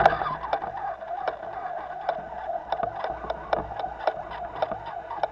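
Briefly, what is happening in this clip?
Underwater ambience from a diving camera.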